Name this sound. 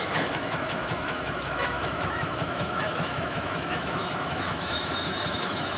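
egg whisking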